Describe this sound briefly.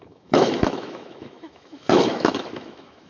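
Aerial fireworks bursting overhead.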